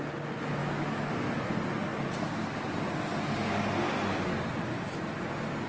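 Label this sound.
fan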